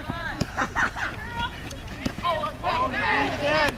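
Several high-pitched voices shouting and calling across a soccer field, overlapping and growing louder in the second half, with a few sharp knocks among them.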